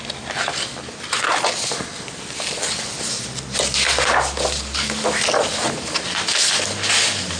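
Paper handling: book pages and loose sheets of paper being turned and shifted, a series of short rustles and crinkles.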